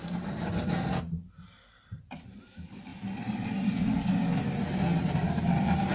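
Pencil scribers dragged along a plastered wall, the pencil rubbing as it marks a scribe line on the desk board. One short scratchy stroke, a pause about a second in, then a longer, louder stroke.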